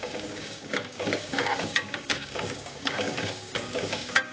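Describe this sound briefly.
Sliced onions and green chillies sizzling in hot oil in a ceramic-coated pan while a spoon stirs them, scraping and knocking against the pan again and again.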